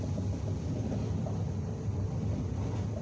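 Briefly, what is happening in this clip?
Z2N double-deck electric multiple unit Z 20834 running: a steady low hum with a faint whine above it that slides slightly in pitch.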